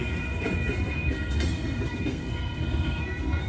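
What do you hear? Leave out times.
Freight train passing a level crossing.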